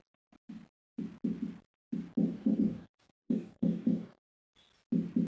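Marker pen writing on a whiteboard: a rapid series of short, low rubbing squeaks, one per pen stroke, as a word is written out letter by letter.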